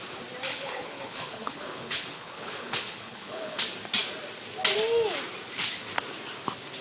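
Footsteps on cut grass and dry leaves, a step or rustle about every half second to second, over a steady high-pitched buzz of insects. A few short calls sound about one, four and five seconds in.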